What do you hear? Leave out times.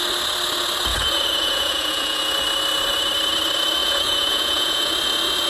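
RC car's motor and gears whining, heard up close from a camera mounted on the car. The pitch rises and falls with the throttle.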